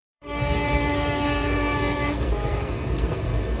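Indian Railways locomotive horn sounding one long blast of about two seconds that cuts off sharply, over the low rumble of a moving train.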